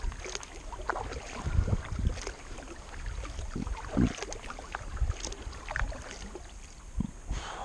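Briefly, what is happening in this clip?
Kayak paddling: the double-bladed paddle dipping and splashing in the water stroke after stroke, with wind rumbling on the microphone.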